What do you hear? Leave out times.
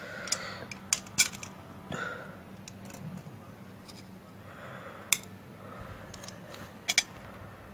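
Small repair tools clicking and tapping against a Vivo V3 smartphone's parts during a display replacement: faint, sharp clicks at uneven intervals, several in quick pairs, with light scraping in between.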